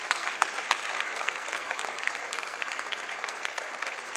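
Crowd applauding steadily in a large arena, a dense patter with single sharp claps standing out.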